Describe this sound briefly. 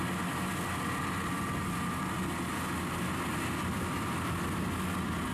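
Engines of rice-harvest machinery running steadily at work: a small tracked rice-transport carrier and a Kubota combine harvester cutting rice.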